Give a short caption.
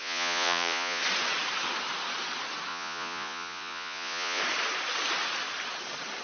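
Ocean surf.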